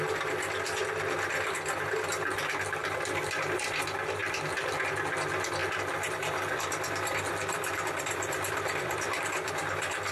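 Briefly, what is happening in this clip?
Belt-driven cast-iron meat grinder running steadily under load as it grinds frozen chocobar ice cream through its cutting plate: a constant motor-and-drive hum with a fast, fine rattle running through it.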